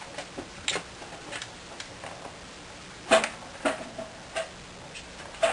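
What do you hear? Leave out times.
Plastic Turbo Track cat toy being played with by kittens: scattered clicks and knocks as the ball and paws strike the plastic track, some sharp and loud, irregularly spaced over a steady low hiss.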